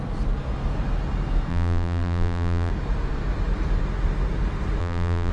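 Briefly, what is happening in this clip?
Steady background noise in an Airbus A310 cockpit on the ground: a continuous low hum and rush from the aircraft's running engines and air systems, with a few faint clicks.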